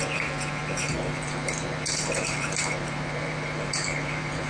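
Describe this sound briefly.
Computer keyboard keystrokes: scattered, irregular clicks of typing, over a faint steady low hum.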